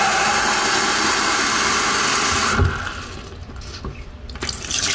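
Water running steadily in a small tiled room for about three seconds, then cut off, followed by a few faint knocks and drips.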